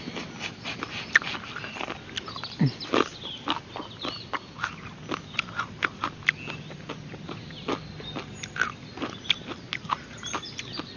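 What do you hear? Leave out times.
Close-up chewing and crunching of dry, uncooked instant noodles and raw onion slices, a string of irregular crisp crackles and wet mouth sounds.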